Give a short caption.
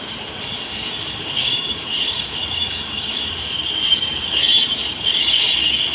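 Kobelco SK200 hydraulic excavator's diesel engine running steadily under digging load, with a constant high-pitched whine over its drone.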